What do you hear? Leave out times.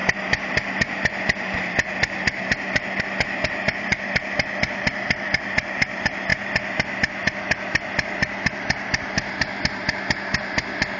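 Old single-cylinder stationary engine from a sheep-shearing machine running steadily under load, belt-driving a salvaged 1946 Ford truck fan that blows air into a grain silo.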